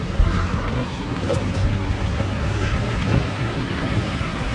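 Steady rush of running water from a small waterfall spilling into a pond, with a few faint clicks over it.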